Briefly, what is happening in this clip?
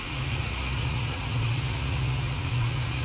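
Rail grinding machine approaching along the track, its engine running with a steady low drone and a hiss above it, slowly growing louder as it comes closer.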